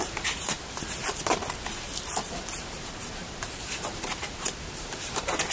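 Tarot cards being handled and drawn from the deck: quiet, scattered light clicks and snaps of card against card.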